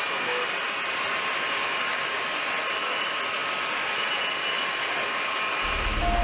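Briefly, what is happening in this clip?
A steady hiss.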